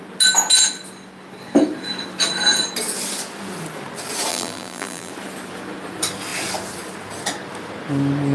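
Steel kitchen utensils clinking against pots and pans at a stove: a few sharp ringing clinks about half a second in, then lighter clinks over the next couple of seconds. A low hum comes in near the end.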